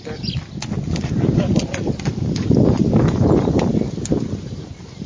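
Pony cantering on a sand arena: dull hoofbeats with sharper clicks, loudest in the middle of the stretch.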